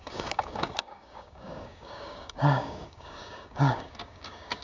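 A rider's effort grunts, two short loud ones about a second apart past the middle, with breathing, while heaving an enduro dirt bike over fallen logs; sticks crack and the bike knocks and clatters throughout.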